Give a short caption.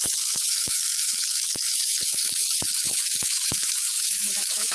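Chicken pieces frying in hot oil in a non-stick pan: a steady sizzling hiss with frequent sharp pops and crackles.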